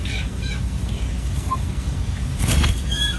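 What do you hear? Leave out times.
Birds calling over a steady low rumble.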